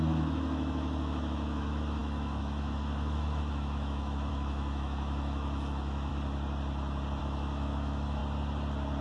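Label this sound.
car exhaust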